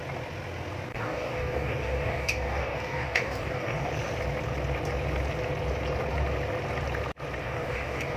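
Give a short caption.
A wooden spoon stirring a simmering chicken masala in a steel pot.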